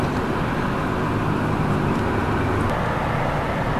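Steady mechanical hum of a rooftop HVAC unit running, an even rushing noise with a faint held tone under it.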